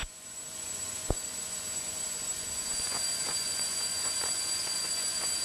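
Cabin noise of a Cessna 172 in cruise: the piston engine and propeller's steady drone under a hiss of airflow. A single short click comes about a second in.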